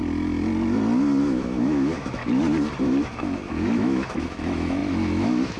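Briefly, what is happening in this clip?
2022 GASGAS EC250 two-stroke dirt bike engine working at low speed over loose rock, its pitch rising and falling constantly as the throttle is fed in and eased off.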